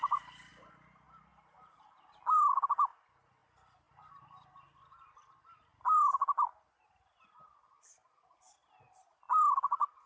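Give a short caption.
Zebra dove (perkutut) singing.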